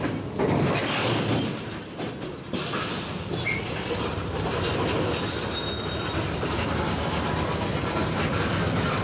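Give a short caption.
Freight train's tank cars rolling past, steel wheels clacking and squealing on the rails.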